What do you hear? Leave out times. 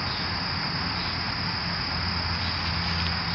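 A steady, unbroken high-pitched insect trill, crickets by the sound of it, with a low steady hum beneath it.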